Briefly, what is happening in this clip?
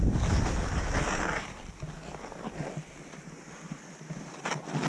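Wind buffeting an action camera's microphone during a ski descent, mixed with skis running over the snow.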